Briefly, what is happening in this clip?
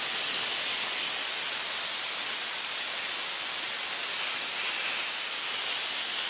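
Dry ice blasting nozzle firing compressed air and dry ice pellets at a lacquered metal part, stripping the grime off the finish: a loud, steady hiss with no break.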